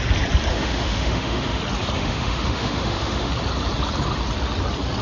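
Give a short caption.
Steady rush of running water, with gusty low wind rumble on the microphone and a brief low thump just as it begins.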